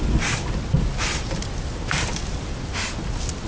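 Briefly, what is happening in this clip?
Overnight field recording of something large moving close to the recorder: faint rustling and scattered sharp clicks of footsteps.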